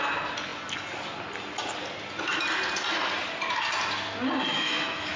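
Metal utensils clinking and scraping against dishes, several short sharp clinks in irregular succession.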